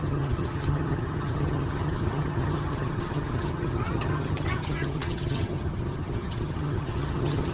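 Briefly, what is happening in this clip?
Leyland Leopard PSU3 coach's underfloor diesel engine running on the move, heard inside the saloon as a steady low drone, with passengers chatting over it.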